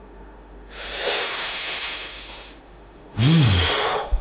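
A man's long, hissing breath out, then a short voiced grunt that rises and falls in pitch about three and a half seconds in: an exasperated sigh at getting no answer.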